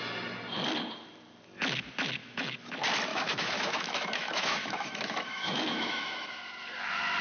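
Three or four sharp cracks and thumps about two seconds in, followed by a few seconds of dense, rapid crackling.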